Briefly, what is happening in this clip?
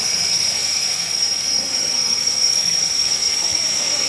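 Jet-powered drag cars' turbine engines running at the starting line.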